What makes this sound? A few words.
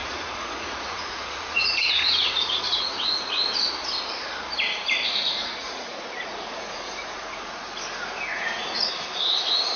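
birds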